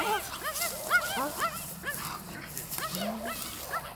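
German Shepherd giving rapid, short, high-pitched whining yelps, several a second, while gripping and tugging a bite sleeve during protection training. A loud burst comes at the very start.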